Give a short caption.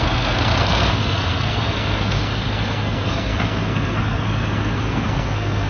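Crawler hydraulic excavator working soil and gravel: its diesel engine runs steadily with a low drone.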